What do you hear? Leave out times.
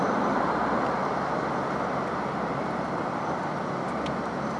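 Road traffic noise: a loud rush that starts suddenly.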